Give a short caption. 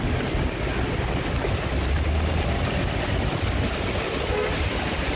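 Heavy rain falling in a city street mixed with road traffic.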